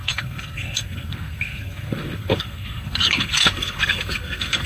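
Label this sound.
knives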